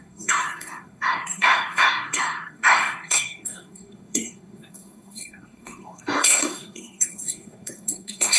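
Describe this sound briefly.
Metal forks clinking and scraping on plates while eating, with close chewing noises between the clinks.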